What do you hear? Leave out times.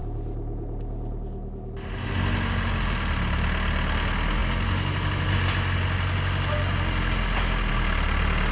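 Vauxhall Corsa hatchback's engine running at low revs as the car moves slowly, its note wavering a little.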